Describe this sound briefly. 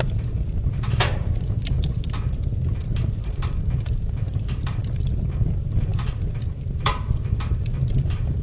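Wood fire crackling: irregular small pops and ticks over a steady low rumble of burning, with a handful of louder snaps spread through.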